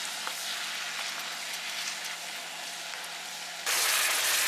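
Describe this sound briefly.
Meat, sauce and rice sizzling in a nonstick frying pan, with a wooden spoon scraping and clicking against the pan now and then.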